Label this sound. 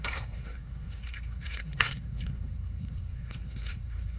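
pebbles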